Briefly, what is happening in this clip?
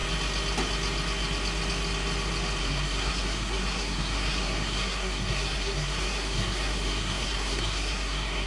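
Tow truck engine idling steadily, an even deep hum that does not change.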